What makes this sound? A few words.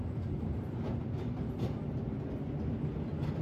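subway train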